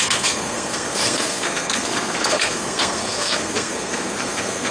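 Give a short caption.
Scattered light clicks and rustles, with a few sharper knocks, from air-conditioner piping and hoses being handled by hand, over a steady hiss.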